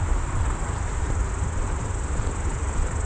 Karow, Buch, Berlin - walking to Karow, crickets, train, Autobahn, soundsystem
night walk from Berlin Buch Moorlinse to Karow, listening to intense cricket sounds, a S-Bahn train, passing the Autobahn bridge, violent traffic noise, then crickets again, later Italian tree crickets with its low-pitched sounds, then 3 youngsters w/ a boom box, hanging out under a bridge in the dark
(Sony PCM D50, Primo EM172)
12 August, ~22:00